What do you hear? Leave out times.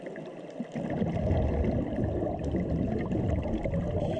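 Underwater sound heard from inside a camera's waterproof housing: an uneven low rumble and gurgle of moving water.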